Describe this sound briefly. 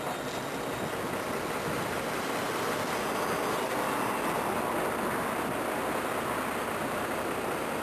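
Moving road traffic and wind heard from the open top deck of a city tour bus, a steady rush of noise.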